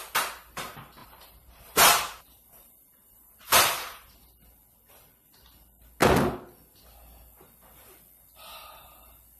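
A series of hard blows: a person striking a surface or furniture, heard as loud slams and thumps. There are three in quick succession at the start, then single blows about one and a half, three and a half and six seconds in.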